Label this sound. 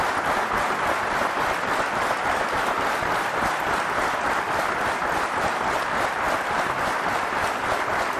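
applause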